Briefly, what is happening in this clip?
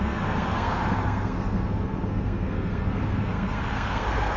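Heavy machinery engine running steadily, most likely the pile-driving crane's.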